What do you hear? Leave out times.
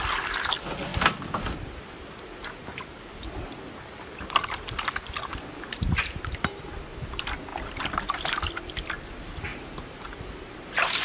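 Hands scrubbing potatoes in a plastic basin of water: scattered splashes, sloshing and knocks of the potatoes.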